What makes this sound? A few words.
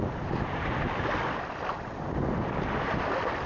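wind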